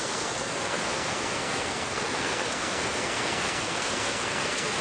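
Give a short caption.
Steady rushing of a large volume of muddy floodwater pouring and churning below the embankment, a continuous even noise.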